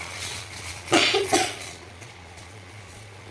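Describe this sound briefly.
A spoon stirring noodles in a metal frying pan on a gas stove, scraping and ticking.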